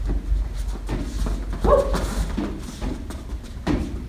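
Hands batting a large rubber balloon up into the air, a few light taps spread over the seconds. A woman's short exclamation, "Oh", comes about two seconds in.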